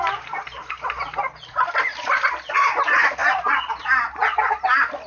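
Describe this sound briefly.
A pen of poultry, mostly Muscovy ducks, calling in continual clucking chatter.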